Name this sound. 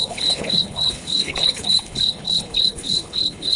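cricket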